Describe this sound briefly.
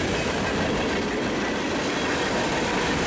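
Freight cars of a long mixed freight train rolling by at a level crossing: steady wheel-on-rail noise with clickety-clack over the rail joints and some thin wheel squeal.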